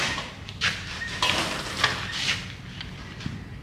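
A few light metallic clicks and knocks, spaced unevenly, of steel parts being handled.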